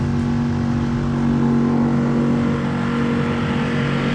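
Mercury 5 hp outboard motor running at a steady speed, pushing a small skiff along.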